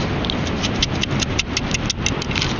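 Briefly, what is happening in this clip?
Metal beach sand scoop being shaken.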